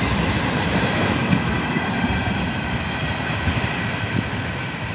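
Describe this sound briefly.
Freight cars of a CSX Tropicana juice train rolling past close by: a dense rumble and clatter of steel wheels on rail, with a steady high squeal.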